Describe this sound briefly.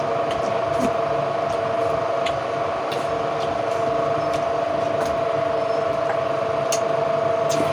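A steady mechanical hum with a constant tone, like a running motor, under scattered soft clicks and smacks from hands mixing rice on steel plates and from chewing.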